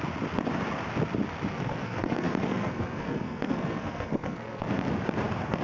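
Aerial fireworks display: a rapid, continuous barrage of shell bursts and crackling, with several bangs a second at irregular spacing.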